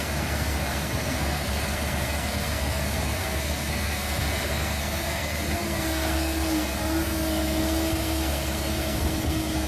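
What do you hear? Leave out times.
Diesel engine of a Cat 307.5 amphibious excavator running steadily at working speed, its pitch dipping briefly now and then as the machine works.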